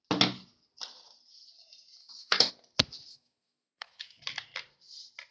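Hands handling a plastic toy fire truck and its loose parts: two or three sharp knocks and clicks, then a quick run of small clatters near the end.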